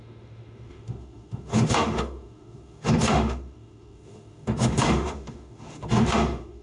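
Kitchen knife slicing through a peeled sweet potato onto a plastic cutting board: four separate cuts, each a short chop, a little over a second apart.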